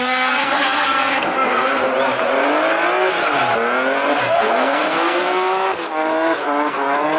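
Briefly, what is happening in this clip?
Rally cars taken hard through bends one after another, engines revving high and dropping back on each gear change and lift, with tyre squeal.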